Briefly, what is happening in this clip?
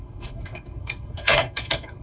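Screws and bolts on a drum carder's brush mount being tightened by hand with a screwdriver.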